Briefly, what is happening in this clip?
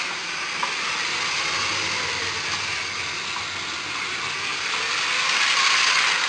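Lego 9V train (the yellow Lego 4564 freight train) running on plastic 9V track, a steady whirring rattle of its motor and wheels.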